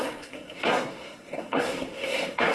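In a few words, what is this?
stirring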